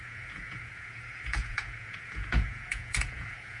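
A few faint, sharp plastic clicks in the second half as a flathead screwdriver pries up the orange locking retainers on the yellow airbag wiring connectors.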